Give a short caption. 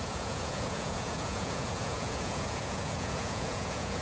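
Whitewater of McDonald Creek rushing over McDonald Falls and its rapids.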